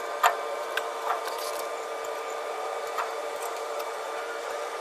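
A few short, light clinks and taps as a steel drum-brake backing plate is handled and fitted over the rear axle housing flange, the sharpest about half a second in, over a faint steady hum.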